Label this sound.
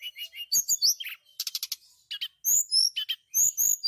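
flycatcher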